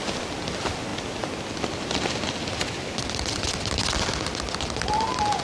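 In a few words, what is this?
night ambience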